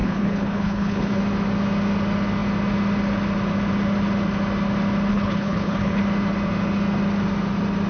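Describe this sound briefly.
Belt-driven circular sawmill and its John Deere stationary power unit running steadily, the large saw blade spinning with a constant low hum and no cut being made.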